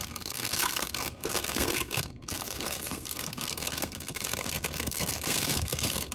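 Packaging crinkling and rustling as it is handled and unwrapped, a rapid, irregular run of crackles.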